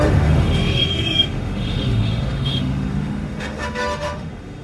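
Street traffic: engines rumbling, with several short vehicle-horn toots, the loudest one near the end.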